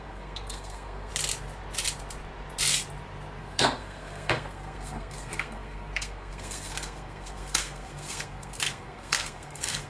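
Saucepan of creamy peppercorn sauce simmering on an induction hob: irregular pops and short hisses over a steady low hum.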